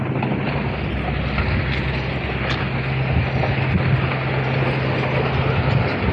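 Steady outdoor background noise with a low, even hum that stops about six seconds in, and a few faint ticks.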